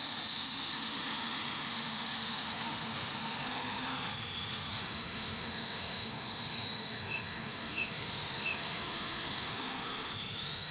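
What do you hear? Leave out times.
E88 toy quadcopter's small electric motors and propellers whining in flight, a steady high-pitched buzz whose pitch drifts up and down as the drone is steered.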